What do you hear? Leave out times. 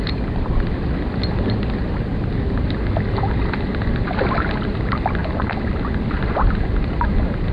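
Steady low rush of harbour water and wind at the waterline.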